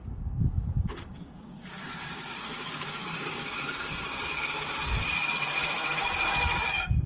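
Sun Joe MJ502M 20-inch manual reel mower, its spinning reel blades whirring as it is pushed through low-cut grass. The whirr starts about one and a half seconds in, grows gradually louder and stops abruptly about six and a half seconds in, with low wind thumps around it.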